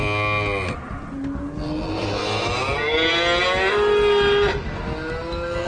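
Cows mooing: several moos one after another, the longest in the middle of the run.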